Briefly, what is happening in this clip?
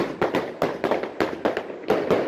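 A Vuurwerktotaal Signature consumer firework cake (cakebox) firing a continuous barrage of shots and bursting effects, with dense crackling between the reports.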